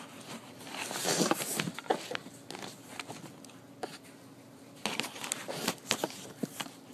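Handling noise from a camera being gripped and tilted by hand right at the microphone: rubbing and rustling against the device, heaviest about half a second in, with scattered clicks and knocks later on as it is set in place.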